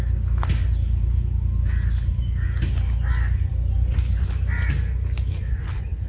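Crows cawing repeatedly, short calls every half second to a second, over a steady low rumble on the microphone and occasional clicks and rustles of plants being pushed through.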